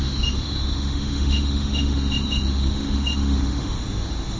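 FLYMAX 2 toy quadcopter (a DX-4 clone) hovering, its small motors giving a steady high whine. Six short beeps from the transmitter's trim buttons sound at uneven intervals as it is trimmed. A low rumble of breeze on the microphone runs under it.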